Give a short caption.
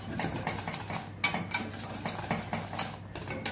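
Wire whisk stirring thickening pastry cream in a stainless steel saucepan, the wires scraping and clicking against the pan in a fast rhythm.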